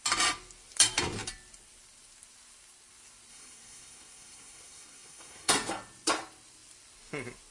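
Metal spatula scraping and knocking against a cast iron skillet as eggs are moved around in it: two sharp strokes near the start, two more about five and a half seconds in, and a couple of lighter ones near the end. A faint frying sizzle fills the gaps.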